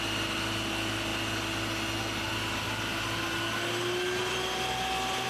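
Isuzu water tanker truck with its pump running, its roof water cannon shooting a high-pressure jet of water: a steady rushing hiss with a steady whine that rises a little about four seconds in.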